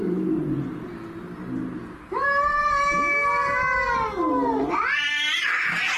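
Domestic cats in a fight standoff: a low growl fades out, then a long drawn-out yowl holds, drops in pitch and sweeps up into a screech, breaking into a hiss near the end.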